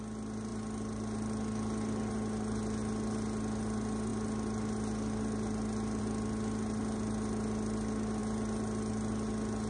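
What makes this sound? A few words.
debris loader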